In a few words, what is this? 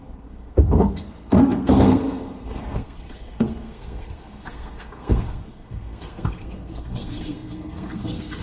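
faucet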